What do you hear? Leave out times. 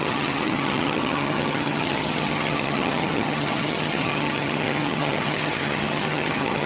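A row of pellet mills running together.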